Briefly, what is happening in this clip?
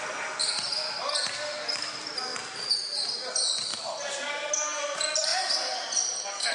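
Basketball game on a hardwood gym floor: a basketball bouncing and dribbling, sneakers squeaking and players calling out, all echoing in a large hall.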